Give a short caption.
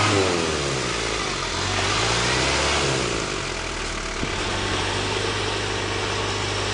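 Daihatsu Rocky 4x4's engine revving up and down several times while pushing through deep water and mud.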